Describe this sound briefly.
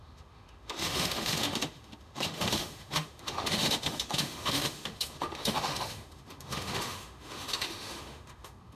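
Scrap sheet-metal stove being lifted and shoved onto a metal vehicle bed: an irregular run of clanks, bangs and metal-on-metal scraping.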